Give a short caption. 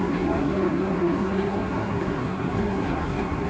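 Interior running sound of a 205 series 600 subseries electric multiple unit, a train with field-added excitation control, travelling between stations. A steady hum of a few fixed tones sits over continuous wheel-on-rail rumble, with a few faint clicks.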